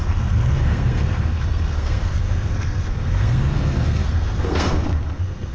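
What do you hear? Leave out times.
Pickup truck engine running at low speed while crawling over a rough dirt and rock trail.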